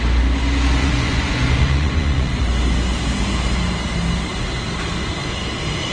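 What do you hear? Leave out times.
Parking garage ambience.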